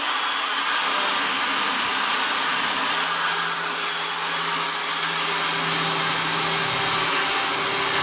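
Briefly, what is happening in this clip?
Battery-powered chainsaw cutting through a pine limb.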